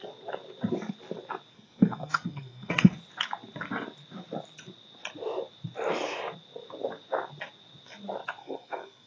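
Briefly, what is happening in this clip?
Close-up eating sounds of a man chewing handfuls of rice and curry with his mouth open: wet chewing and lip-smacking made of many sharp mouth clicks, with a few longer slurping, sucking stretches.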